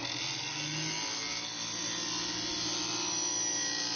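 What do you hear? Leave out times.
Bench grinder fitted with MDF wheels running with a steady motor hum while a Gerber machete's edge is ground on the MDF grinding wheel, giving a loud hissing scrape.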